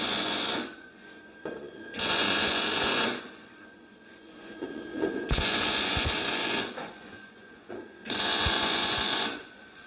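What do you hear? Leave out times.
MIG welder laying a run of tack welds on the fin tubing.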